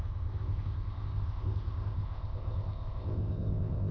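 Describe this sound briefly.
Massey Ferguson 390 tractor's four-cylinder diesel engine running steadily under load, pulling disc harrows through ploughed soil.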